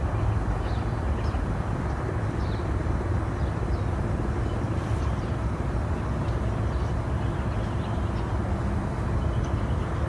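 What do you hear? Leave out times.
Steady low outdoor rumble of a suburban street, with a few faint, short high chirps scattered through it.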